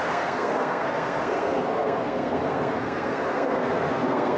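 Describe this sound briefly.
Sounder commuter train with an EMD F59PHI diesel locomotive approaching.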